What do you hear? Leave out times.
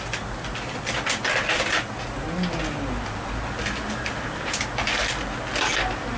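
Scattered short clicks and knocks of handling in a room.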